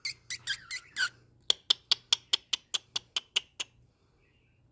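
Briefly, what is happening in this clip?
Budgerigars warbling and chattering, a scratchy run of notes broken by sharp clicks and fast runs of clicks.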